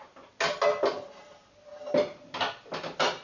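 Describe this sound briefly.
Pots, pans and plastic containers knocking and clattering against each other as they are moved about in a kitchen drawer: a quick series of knocks and clinks, a few of them ringing briefly.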